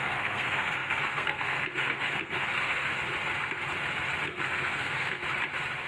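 Heavy rain falling steadily, a dense, even downpour hiss.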